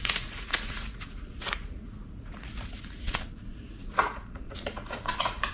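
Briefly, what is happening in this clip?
Paper and envelopes being handled and shuffled: a steady run of short, irregular rustles and crinkles.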